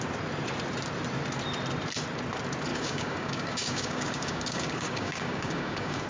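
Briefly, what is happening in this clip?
Small caged finches, canaries among them, fluttering and moving about a feeder, with many sharp clicks and taps and a few short chirps over a steady low hum.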